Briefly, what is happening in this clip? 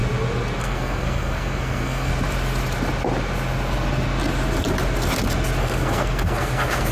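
A new brake power booster being handled in its cardboard box: scattered knocks and rustles of cardboard and paper over a steady low hum.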